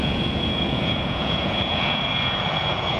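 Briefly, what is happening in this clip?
Ilyushin Il-76TD's four turbofan jet engines at takeoff power as the freighter climbs out overhead.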